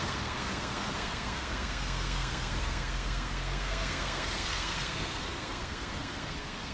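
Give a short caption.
Traffic on wet city streets.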